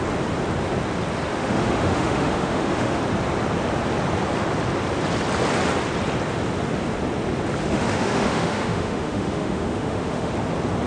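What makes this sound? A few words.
ocean waves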